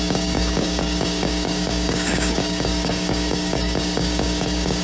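PSB7 spirit box sweeping radio stations and playing through a small speaker box: a faint steady hum broken by a rapid, even train of clicks as the scan steps from station to station.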